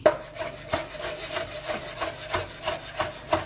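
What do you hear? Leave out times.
Chef's knife dicing soft sliced pimentos on a plastic cutting board.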